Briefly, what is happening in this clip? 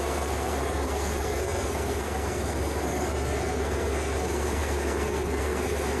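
Kubota rice combine harvester running steadily while cutting rice: its diesel engine and cutting and threshing machinery make a continuous low drone with a steady mid-pitched tone above it.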